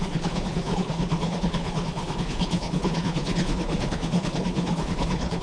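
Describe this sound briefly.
Narrow-gauge train running along the line, heard from aboard: a steady, even rumble of the wheels on the rails, with a faint steady whine above it.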